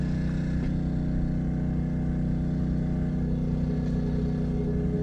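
A small petrol engine running steadily at a constant pitch, a continuous low drone with no change in speed.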